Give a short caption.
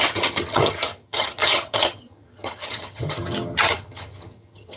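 Steel washers and the axle nut clinking as they are fitted onto a Honda ST70 Dax's rear wheel axle: a quick, irregular run of sharp metallic clicks and taps.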